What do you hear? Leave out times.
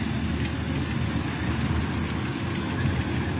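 Combine harvester running steadily as it cuts wheat.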